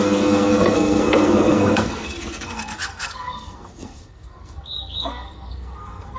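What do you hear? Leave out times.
Bench drill press motor running with a steady hum as a twist bit drills holes through a small grey plastic part.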